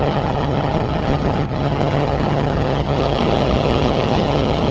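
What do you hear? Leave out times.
Steady rush of wind over a helmet-mounted camera, mixed with the roll of a speed trike's wheels on asphalt, at racing speed downhill.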